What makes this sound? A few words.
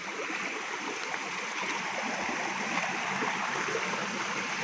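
stream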